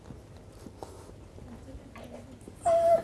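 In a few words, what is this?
human cry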